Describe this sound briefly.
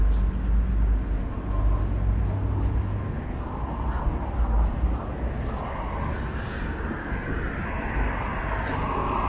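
Street traffic.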